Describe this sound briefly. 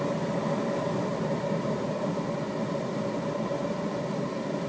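Steady rush of airflow inside a Duo Discus glider's cockpit on the descent to land.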